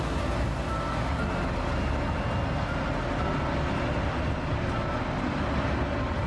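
Grain bin drying fans running with a loud, steady noise, blowing air through soybeans being dried in the bins.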